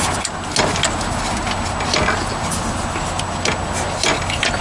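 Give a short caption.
Scattered metal clicks and knocks, a few of them sharper, as an old alternator is worked against its mounting bracket in a 2004 Toyota Corolla's engine bay. The alternator is stuck and not coming free.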